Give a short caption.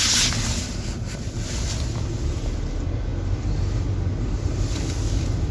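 Steady low rumble heard inside a Mercedes GLE's cabin as the SUV wades through deep floodwater, with water washing against the body.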